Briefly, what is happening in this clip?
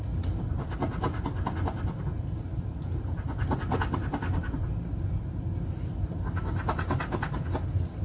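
A coin scratching the coating off a paper scratch-off lottery ticket, in repeated bursts of quick strokes with short pauses between them.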